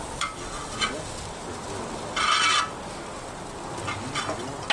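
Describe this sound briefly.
Metal spoon scraping and knocking beetroot out of a frying pan into a cauldron of boiling broth.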